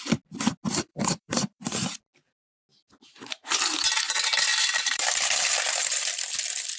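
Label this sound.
pistachios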